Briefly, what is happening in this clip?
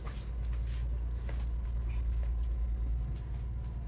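Fishing boat's engine running with a steady low drone, with scattered short knocks and rustles of fish being handled and laid in a row in the hold.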